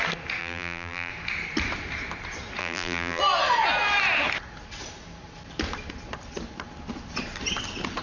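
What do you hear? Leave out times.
Table tennis ball clicking in a doubles rally: quick sharp taps of bat strikes and table bounces.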